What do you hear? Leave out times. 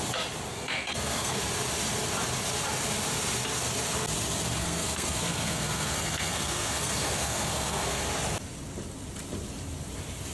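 Spiced masala and meat sizzling in a large aluminium cooking pot while a metal ladle stirs, with sharp scrapes and clinks of the ladle against the pot now and then.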